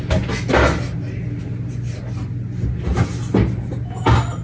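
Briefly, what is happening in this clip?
A series of irregular knocks and clatters, like cupboard doors or kitchenware being handled.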